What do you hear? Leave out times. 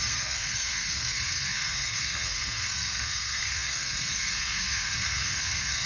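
Hand-held plasma cutter cutting through 20 mm mild steel plate: the arc and air jet make a steady, unbroken hiss.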